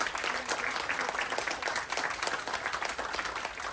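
Audience applauding, many hands clapping together, beginning to die down near the end.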